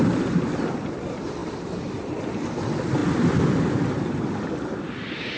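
Rushing wind and water noise of waves, swelling and easing, with a rising whoosh near the end.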